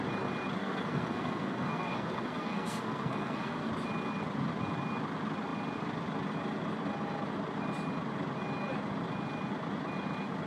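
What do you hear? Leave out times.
Heavy truck's reversing alarm beeping in an even on-off rhythm over the steady running of its engine, with a few faint knocks.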